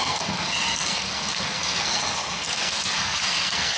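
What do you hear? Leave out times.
Footsteps crunching over a floor of broken glass, with irregular sharp cracks and clinks over a steady grinding crunch.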